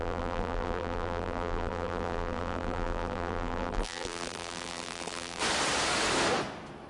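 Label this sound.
gatling gun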